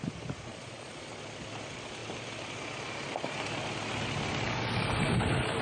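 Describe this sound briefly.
Ford Ranger pickup driving slowly past on a rough dirt track.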